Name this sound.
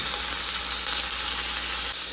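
frying vegetables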